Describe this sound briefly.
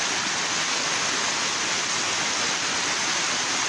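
Heavy rain pouring down in a dense, steady hiss, pattering close overhead on the umbrella.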